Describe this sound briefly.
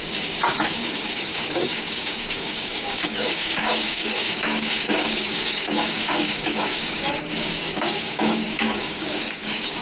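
Sliced onions sizzling steadily in hot oil in a kadhai, being fried until they turn reddish-brown. A steel spoon stirs them, scraping and clinking against the pan many times.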